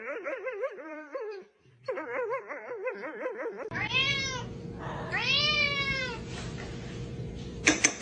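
A cat meowing twice, two long calls that rise and fall in pitch. Before them comes a wavering, quavering pitched wail, and near the end a quick run of sharp clicks or taps.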